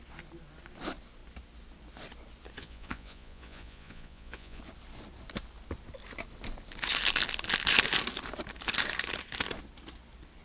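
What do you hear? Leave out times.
Yu-Gi-Oh! trading cards being handled and flipped through, with small clicks and slides of card against card.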